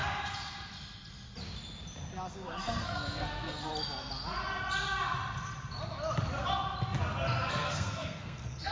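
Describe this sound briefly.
A basketball bouncing on a hardwood gym floor during live play, with players' voices calling out across a large sports hall.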